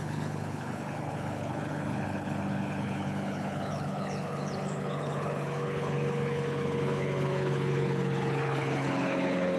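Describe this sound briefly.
Aircraft engine drone passing overhead, growing steadily louder as it approaches, its pitch slowly rising.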